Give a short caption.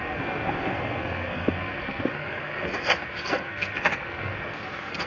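Shredded carrots hissing and bubbling in an open aluminium pressure cooker as their water is cooked off, while a metal slotted spoon stirs them.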